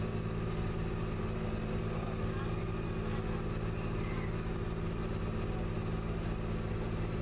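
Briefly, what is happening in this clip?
Heavy engine running steadily at one even pitch, with no revving or breaks.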